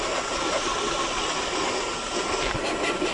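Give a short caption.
Pressure washer running, its spray gun blasting water into the dirty evaporator coil and fins of a window air conditioner: a steady, loud hiss of spray.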